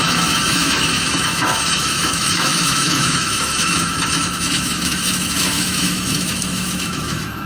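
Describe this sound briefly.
Forestry mulching head on a New Holland skid steer, running under the machine's diesel engine and grinding invasive olive brush into chips, with sharp cracks of wood snapping now and then.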